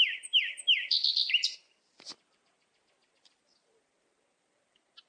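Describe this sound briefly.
A songbird singing in separate phrases with silent gaps between them.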